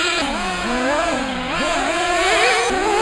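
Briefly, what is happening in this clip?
Small nitro engines of two 1/8-scale RC buggies racing, their pitch rising and falling over and over as the throttle is worked through the corners and straights. The two engines often sound at once, their whines crossing each other.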